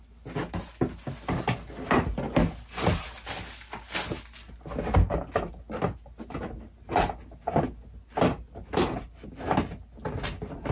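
Plastic disc golf discs being handled and lifted out of a cardboard shipping box: irregular knocks and thunks of the discs against each other and the box, with some rustling.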